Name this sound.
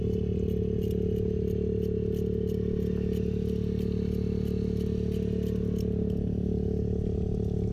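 dirt bike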